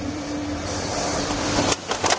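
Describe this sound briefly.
Automatic cup filling and sealing machine running: a steady hum under clusters of sharp mechanical clacks and stretches of hiss as the chain conveyor indexes the plastic cups along.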